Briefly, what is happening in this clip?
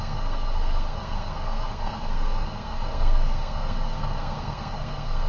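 Airliner jet engines at taxi idle, heard from inside the cockpit: a steady low rumble with a faint steady whine above it.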